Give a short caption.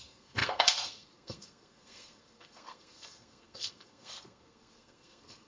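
Whiteboard marker writing in short scratchy strokes.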